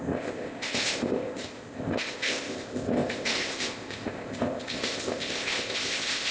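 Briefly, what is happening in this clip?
Aerial fireworks bursting in quick succession.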